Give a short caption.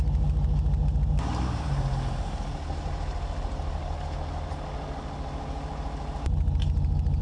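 Audi SQ5's V6 exhaust, a deep steady rumble close at the twin tailpipes.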